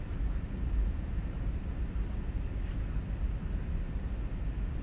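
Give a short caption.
Steady low rumble of an airliner's engines and airflow heard from inside the passenger cabin on approach to landing.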